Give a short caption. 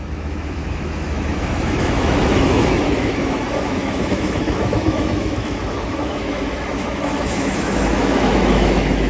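Two trains pass one after the other.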